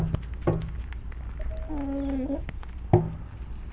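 Chickens clucking in short single notes, with one longer drawn-out call of about a second near the middle.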